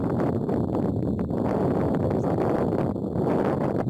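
Wind buffeting the microphone: a loud, steady rush of low noise with no other sound standing out.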